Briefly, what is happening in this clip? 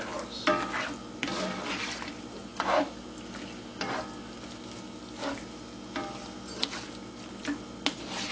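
Scrambled eggs frying in a cast iron skillet: a steady sizzle while a spatula stirs them.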